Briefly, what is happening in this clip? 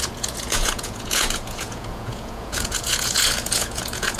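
Plastic wrapping on trading-card packs being torn open and crinkled by hand, with scattered clicks of handling.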